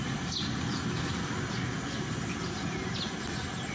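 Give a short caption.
Small birds chirping here and there over a steady rushing background, with a few sharp clicks.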